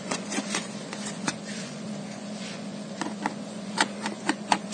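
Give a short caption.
Scattered light clicks and taps of fingers and a screwdriver handling parts inside an open Dell Precision 5520 laptop chassis, in irregular clusters, over a steady low hum.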